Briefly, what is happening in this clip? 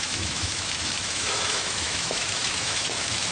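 Steady rain falling.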